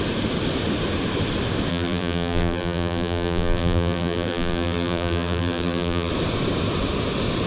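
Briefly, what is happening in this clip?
Steady rush of river water.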